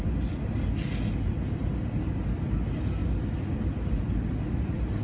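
Steady low rumble of airliner cabin noise in flight: jet engines and airflow heard from inside the cabin.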